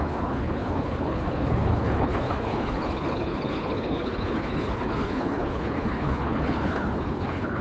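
Steady city traffic noise with a low hum. About three seconds in, a faint high wavering sound runs for a second or so.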